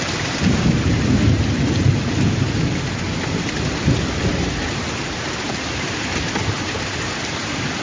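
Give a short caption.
Hail and rain falling steadily in a storm, a dense even hiss.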